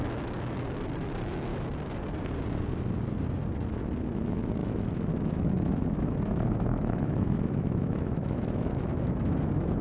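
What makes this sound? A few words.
rocket engine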